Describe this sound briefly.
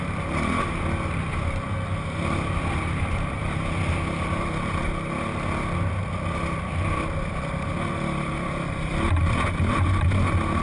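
Honda CRF four-stroke single-cylinder dirt bike engine running steadily under way, heard from a camera mounted on the bike, with a constant drone.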